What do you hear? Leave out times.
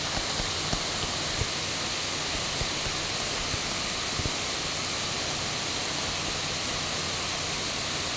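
Steady hiss of microphone and room noise with a faint low hum, and a few faint small ticks scattered through.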